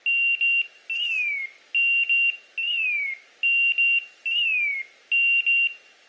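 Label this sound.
beeper collar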